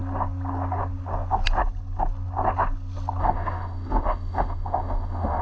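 Water splashing and lapping in short irregular spurts around an inflatable paddleboard, over a steady low hum. One sharp click about one and a half seconds in.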